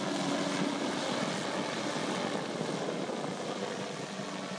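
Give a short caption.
MD 500-type light turbine helicopter making a low pass: rotor and turbine sound loud and close.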